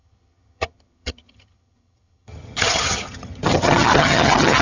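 Two short sharp cracks over near silence about half a second in. From about two and a half seconds in, a car tyre rolls onto bell peppers and crushes them: loud crunching and crackling that cuts off just before the end.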